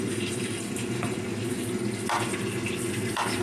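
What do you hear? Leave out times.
A kitchen knife knocking on a wooden cutting board while slicing mango.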